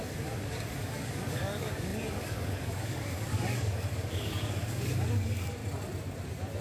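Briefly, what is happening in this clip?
Steady low rumble of road traffic, with people talking indistinctly in the background.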